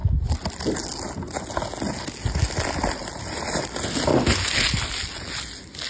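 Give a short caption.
Plastic shrink-wrap on a DVD case being picked at and peeled off by fingers: scattered crackles.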